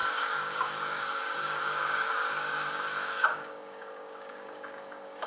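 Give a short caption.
Milk being steamed with the steam wand of a WPM Welhome Pro KD-270S espresso machine: a steady hiss that grows a little louder.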